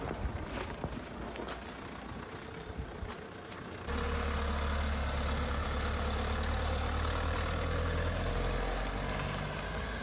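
A vehicle engine running steadily, with a low rumble that cuts in suddenly about three and a half seconds in. Before it there are faint scattered clicks and knocks.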